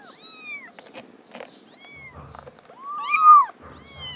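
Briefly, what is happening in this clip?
Young kittens mewing over and over in short, high, rise-and-fall calls while they nurse, over a soft continuous purr.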